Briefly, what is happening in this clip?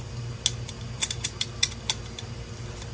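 Scattered light clicks and ticks of a screwdriver and small plastic parts being handled while a screw is driven into a 3D-printed part.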